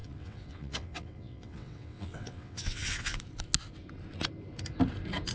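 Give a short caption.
Socket ratchet clicking in runs of quick ticks as a bolt on an outboard's lower unit is backed out, with a short scrape and clink of metal now and then.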